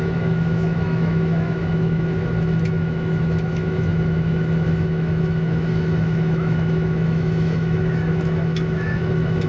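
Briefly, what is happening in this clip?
Steady cabin noise inside a jet airliner taxiing after landing: a loud, even hum of engines and air systems with a strong low drone and a few fainter higher steady tones.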